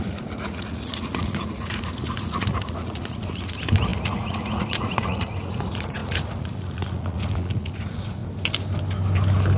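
Light metallic jingling and clinking of small metal pieces, in short irregular bursts, with handling noise while walking. A low hum grows louder toward the end.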